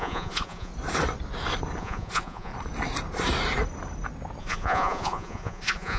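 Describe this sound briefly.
A person chewing and biting into cooked chicken: irregular crunches and sharp clicks of eating.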